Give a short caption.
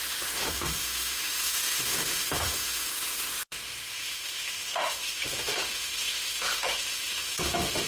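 Butter and oil sizzling and bubbling in a frying pan as shell-on seafood pieces are turned in it with tongs, with scattered sharp clicks and knocks of the tongs and shells against the pan.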